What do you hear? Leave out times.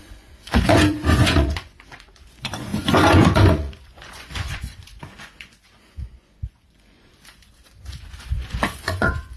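Irregular clinks, knocks and rustling of things being handled close to the microphone.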